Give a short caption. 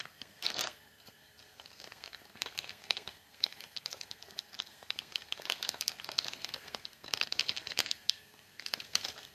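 Anti-static plastic bag around a graphics card crinkling as it is handled, with scattered rustles and taps of box packaging.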